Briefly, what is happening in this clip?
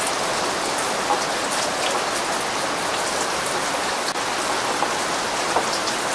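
Heavy rain falling steadily: a dense, even hiss with many scattered sharp ticks of individual drops.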